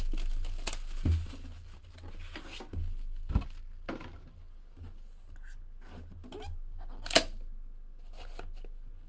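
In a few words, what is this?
box packaging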